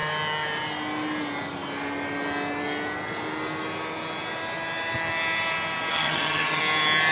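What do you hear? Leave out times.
Seagull 40 RC model airplane's engine running in flight, a steady drone whose pitch wanders as the plane turns.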